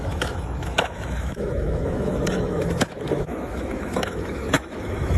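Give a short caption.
Skateboard wheels rolling on concrete, with a series of sharp wooden clacks from the board's tail popping and the deck landing, repeated across several separate tries. The background changes abruptly a few times as one clip cuts to the next.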